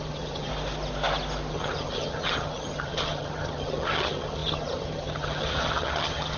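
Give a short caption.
Elephants moving right beside a waterhole, with scattered faint clicks over a quiet outdoor background.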